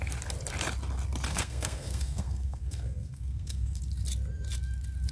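A knife blade scraping soil off the stem base of freshly picked termite mushrooms: a run of small scratchy clicks and crackles, along with rustling of dry leaf litter as the mushroom is pulled up.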